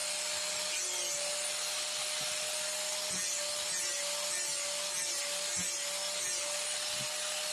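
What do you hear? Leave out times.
Hand-held electric angle grinder running continuously, its disc grinding into wood: a steady motor whine with a slight waver under a constant abrasive hiss.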